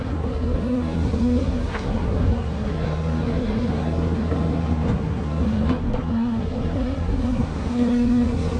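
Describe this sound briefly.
Volvo EC220 tracked excavator working: its diesel engine and hydraulics run steadily under load, with several held tones that rise and fall slightly as the boom and bucket move. Occasional sharp knocks and scrapes come through over it.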